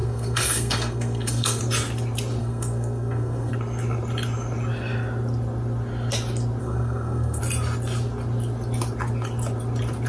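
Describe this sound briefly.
A person eating instant noodle soup: slurping noodles and chewing, with many short wet clicks and crunches.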